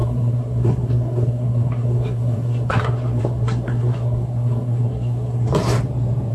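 Close-miked chewing of a mouthful of pizza, soft mouth clicks and smacks over a steady low hum. Just before the end there is a short rustling knock as the pizza slice is set down on the wooden board.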